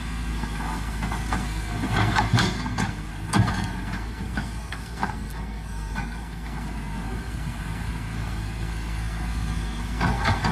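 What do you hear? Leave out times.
Kobelco SK200 tracked excavator working: its diesel engine runs steadily under hydraulic load as the boom swings and the bucket digs.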